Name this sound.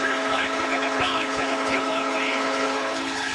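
goal horn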